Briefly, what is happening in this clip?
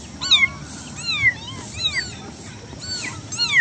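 A litter of young kittens mewing.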